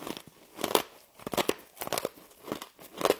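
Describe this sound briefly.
Mouthfuls of frost being bitten and chewed close to the microphone.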